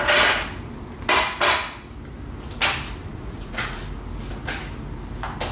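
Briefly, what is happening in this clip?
A deck of tarot cards being shuffled by hand.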